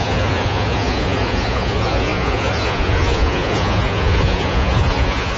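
Small bubbler fountain jets in a garden pond, the water splashing and trickling softly and steadily. A few soft low thumps come in the second half.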